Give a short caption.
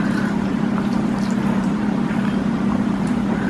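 Close-up eating sounds: soft chewing of squid and rice, with small scattered clicks of fingers working food on a plate, over a steady low hum.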